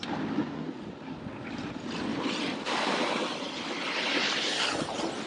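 Skis sliding and carving on a groomed run, a rough scraping hiss of the edges on the snow, mixed with wind rushing over the microphone. The hiss swells louder about halfway through.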